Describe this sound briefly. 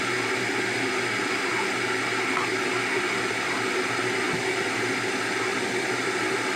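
An electric kitchen appliance running with a steady, even whir and hum that holds without a break.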